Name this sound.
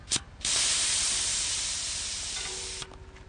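bicycle pump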